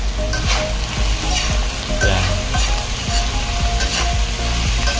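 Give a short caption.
Shrimp, minced chicken and mushroom slices sizzling in a nonstick frying pan while a spatula stirs and scrapes them.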